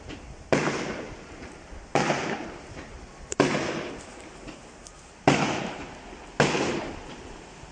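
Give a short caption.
Aerial fireworks bursting.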